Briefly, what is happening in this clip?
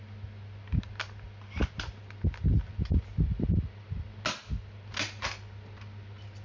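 Toy SPAS-12 shell-ejecting shotgun being handled: irregular sharp clicks and clacks as shells are loaded and the mechanism is worked. A low steady hum runs underneath.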